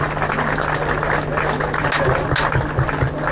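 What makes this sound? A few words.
applause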